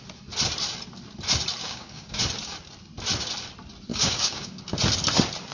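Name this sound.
trampoline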